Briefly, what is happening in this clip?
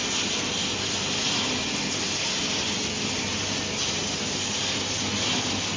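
Waste circuit board (PCB) recycling line running: loud, steady, even machine noise, mostly a hiss-like rush in the upper range with a faint steady hum beneath.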